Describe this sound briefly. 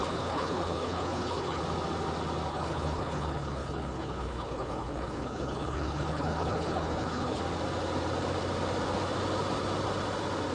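Off-road vehicle's engine running at low revs while climbing a dirt trail, its note shifting up and down with the throttle.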